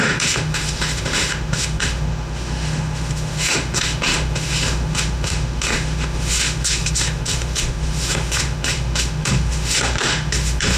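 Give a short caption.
Tarot cards handled on a tabletop.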